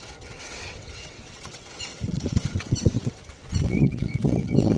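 Bicycle ride over a brick road with wind buffeting the phone's microphone in loud, ragged gusts from about two seconds in, over a steady rattling hiss. A few short high chirps sound in the first second.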